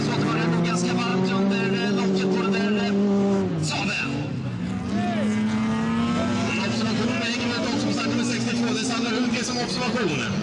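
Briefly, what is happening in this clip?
Several bilcross (folkrace) cars racing on a dirt track, their engines revving up and falling away over and over, with sudden drops in pitch where a driver shifts or lifts off.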